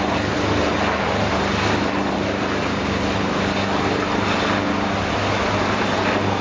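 AgustaWestland AW139 twin-turbine search-and-rescue helicopter flying close overhead: loud, steady rotor and turbine noise over a droning hum, whose higher note fades about four and a half seconds in.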